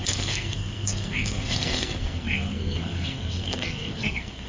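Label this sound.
hand hoe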